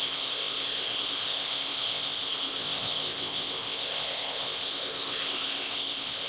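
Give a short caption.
Cheerson CX-33S tricopter's six motors and propellers (three pairs, one above and one below each arm) whining steadily as it hovers, the pitch wavering slightly as it holds its position.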